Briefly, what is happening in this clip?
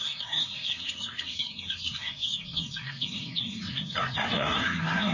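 Week-old Chinese Silkie chicks peeping continuously: many rapid, high, downward-sliding cheeps overlapping.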